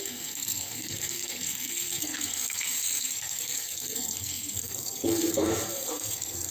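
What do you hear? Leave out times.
A stick of yu char kueh (cakwe) dough deep-frying in hot oil in a steel wok: a steady sizzle and bubbling.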